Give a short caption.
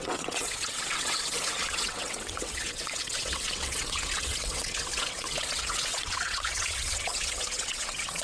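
Water splashing and trickling in a plastic basin as hands scrub skinned cow legs.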